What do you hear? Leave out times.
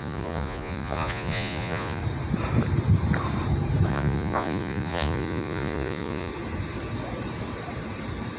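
Night insect chorus: a high trill pulsing in an even rhythm, with a steadier high buzz above it, over a low rumble.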